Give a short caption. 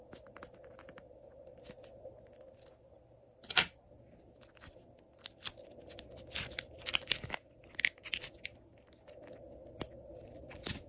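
Glitter slime being squeezed out of a plastic piping bag and handled.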